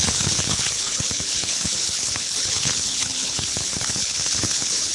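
Freshly added raw chicken pieces sizzling in hot oil with browned onions in a karahi as they are stirred: a steady hiss with many small crackles and pops of spattering oil.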